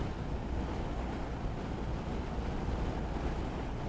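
Steady low rush of wind on the microphone of a motorcycle rider moving at highway speed.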